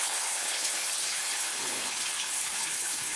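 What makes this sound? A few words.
frying pan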